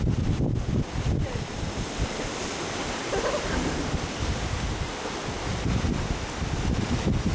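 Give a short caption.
Ocean swell surging and breaking against rocks, with wind buffeting the microphone in irregular gusts.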